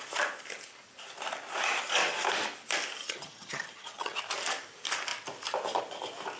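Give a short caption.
Cardboard scope box being opened and handled, with plastic wrap and papers rustling and crinkling.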